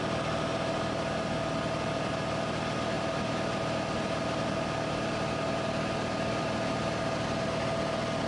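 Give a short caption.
Steady drone of a small plane's engine and propeller, heard from inside the cabin in level flight.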